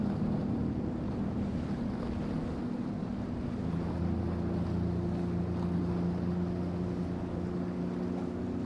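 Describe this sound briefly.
A center-console boat's single outboard motor running at speed as it passes.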